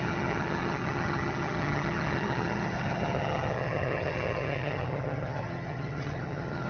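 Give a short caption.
First-gen Dodge Cummins 5.9-litre inline-six turbo diesel idling steadily.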